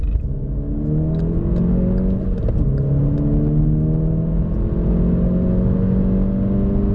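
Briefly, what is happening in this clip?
VW Polo R WRC's turbocharged 2.0-litre four-cylinder engine under full-throttle acceleration from a standstill, heard inside the cabin. Its pitch climbs through each gear and drops back at every upshift.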